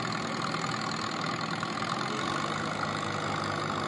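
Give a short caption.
Massey-Harris 44 tractor engine running steadily at low speed, not under load, with small shifts in pitch as the throttle changes.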